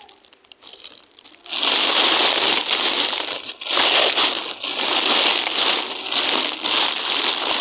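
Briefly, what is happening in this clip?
Plastic snack wrappers crinkling in repeated bursts as a macaque monkey grabs and handles a pile of wrapped snack packets.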